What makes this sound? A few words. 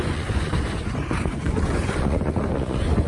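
wind noise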